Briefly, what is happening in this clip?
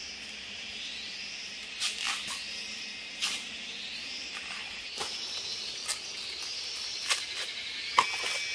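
High, steady chirring of forest insects.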